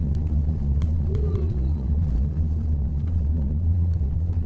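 Steady low rumble of a car on the road, heard from inside the moving car, with a faint steady hum.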